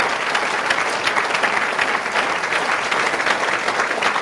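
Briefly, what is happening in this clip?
A large congregation applauding, dense and steady.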